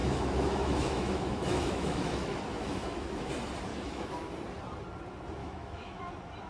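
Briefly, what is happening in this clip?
Osaka Metro 66 series subway train heard from inside the car as it gathers speed in a tunnel: the traction motors whine in tones that glide slowly upward, under a running rumble with clicks from the wheels.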